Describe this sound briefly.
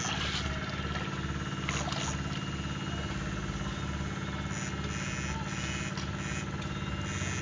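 Electric-fishing rig humming steadily.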